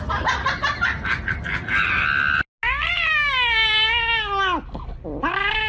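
A cat meowing: one long, drawn-out meow of about two seconds, then a shorter second meow. Before the meows, a quick run of clicks and taps.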